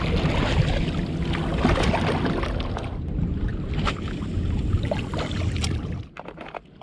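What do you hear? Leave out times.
Wind buffeting the microphone over water lapping against the rocks of a breakwater, with scattered handling knocks.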